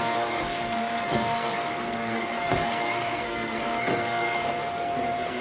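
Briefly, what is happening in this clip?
Bissell vacuum cleaner running with a steady motor whine, crackling as it sucks up debris along the edge of a rug.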